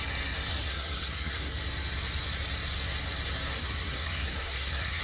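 Electric winch on a Jeep Wrangler's front bumper running steadily as it reels in its line, over the low hum of the idling engine.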